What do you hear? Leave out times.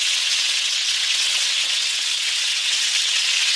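Chicken thighs and drumsticks shallow-frying in oil in a frying pan: a steady sizzle.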